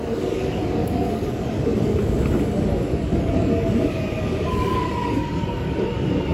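X'Trapolis 100 electric multiple unit running past along the platform: a steady rumble of wheels on rail, with a slowly falling whine.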